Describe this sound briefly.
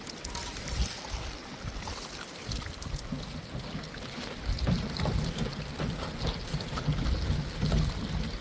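Water trickling and splashing in a small spring pool as it is scooped and scraped, with wind buffeting the microphone and a few sharp knocks of a tool on stone.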